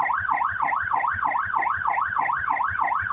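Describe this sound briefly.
Australian police car siren sounding continuously, a fast rising-and-falling warble that repeats many times over without a break.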